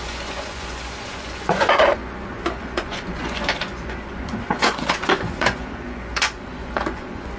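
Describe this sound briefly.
Curry sauce sizzling in a frying pan while a wooden spoon stirs it, with scattered knocks of the spoon against the pan.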